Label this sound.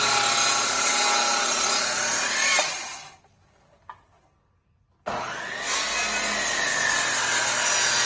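circular saw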